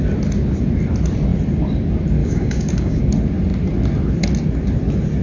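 Computer keyboard typing: scattered, irregular key clicks over a steady low room hum.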